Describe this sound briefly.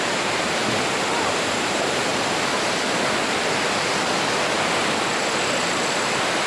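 Steady rushing outdoor noise of wind and small waves on a lakeshore.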